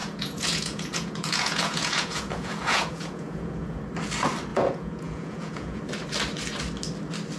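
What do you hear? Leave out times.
Small product boxes and parts being handled on a tabletop: irregular clicks, taps and rustling of packaging.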